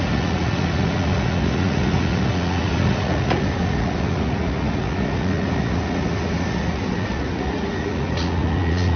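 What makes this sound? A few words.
machine hum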